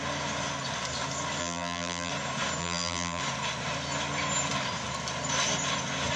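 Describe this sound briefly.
Crawler bulldozer working under load as it clears brush.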